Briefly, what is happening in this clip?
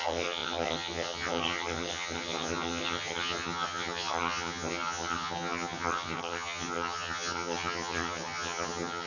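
Shallow muddy stream trickling and splashing as someone walks barefoot through and along it, a dense, irregular patter of small splashes and steps.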